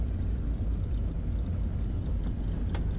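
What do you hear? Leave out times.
Light single-engine propeller airplane's piston engine running steadily as the plane rolls along the runway, heard from inside the cockpit as a loud, even, low drone.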